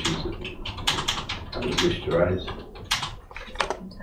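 Typing on a computer keyboard: a quick run of key clicks, with low murmured voices underneath.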